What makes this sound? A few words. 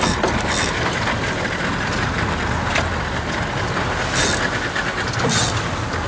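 outboard motor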